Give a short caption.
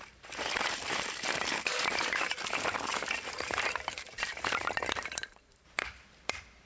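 A mesh bag of firewood being handled and emptied.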